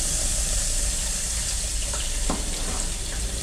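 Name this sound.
water tap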